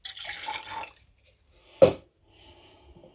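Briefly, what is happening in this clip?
Wire whisk beating a thin semolina batter in a plastic bowl.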